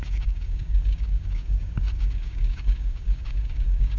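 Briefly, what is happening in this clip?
A car driving, heard from inside the cabin: a steady low road rumble with scattered light clicks and rattles.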